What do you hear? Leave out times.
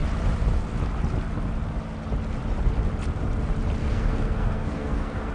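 Twin outboard motors of a center-console boat running at speed.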